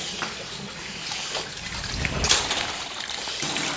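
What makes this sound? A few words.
fountain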